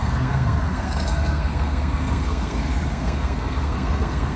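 Flatbed tow truck's engine idling steadily with a low, even hum.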